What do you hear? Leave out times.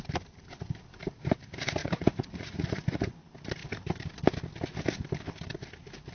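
Pizza dough being kneaded by hand in a bowl.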